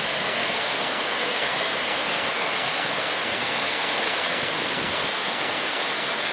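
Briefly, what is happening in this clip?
Tad Gneuang waterfall pouring down a high cliff, heard close below it: a loud, steady rushing of falling water.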